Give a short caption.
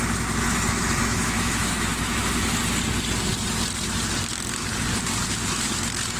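Ursus C-355 tractor's four-cylinder diesel engine running steadily under load, driving a Čalopek RM150 rotary mulcher through the PTO. Under the engine is a continuous rushing hiss from the mulcher shredding dry corn stalks.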